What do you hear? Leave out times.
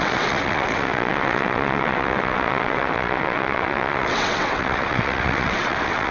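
Steady rush of ocean surf, with wind noise on the microphone.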